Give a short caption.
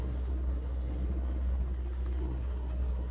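Steady low rumble of a car heard from inside its cabin.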